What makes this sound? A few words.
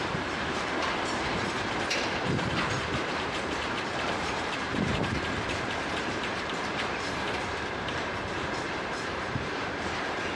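freight train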